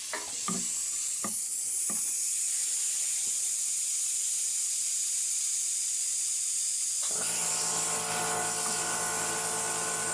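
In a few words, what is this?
motor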